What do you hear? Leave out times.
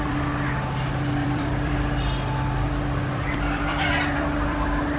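A steady, low engine drone holding one tone, with birds chirping over it.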